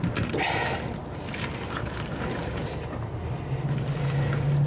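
Soft scraping and stirring of a silicone spatula mixing pasta salad in a plastic bowl, loudest in the first second. A low steady hum comes in a little past halfway and keeps going.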